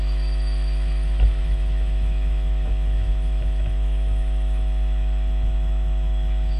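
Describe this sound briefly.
Steady low electrical hum at a railway station as a train of passenger coaches rolls slowly away.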